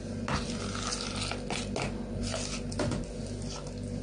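A spoon scraping thick mayonnaise down from the sides of a plastic mixing bowl, with a few soft clicks and taps as it knocks against the bowl and the mixer beaters.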